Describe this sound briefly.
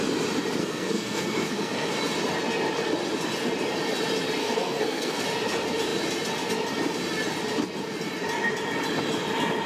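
Union Pacific mixed freight train's cars rolling steadily past: wheels clattering over the rail joints, with some squeal from the wheels.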